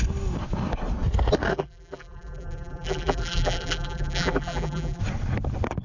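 Wind buffeting the microphone aboard an aluminium fishing boat, with scattered knocks and clicks from handling against the hull. The wind drops away briefly a little over one and a half seconds in.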